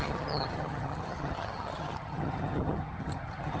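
Wind buffeting the microphone, a steady low rumble, with a few short high chirps near the start.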